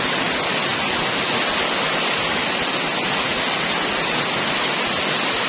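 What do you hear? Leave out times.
Heavy rain pouring steadily onto wet brick paving, a dense, even hiss.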